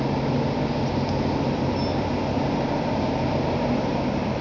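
Toei Oedo Line linear-motor subway train running through a tunnel, heard from inside the car: a loud, steady rumble of wheels and tunnel noise with a low hum underneath.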